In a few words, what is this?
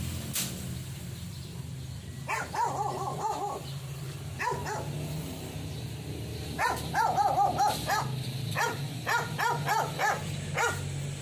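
dog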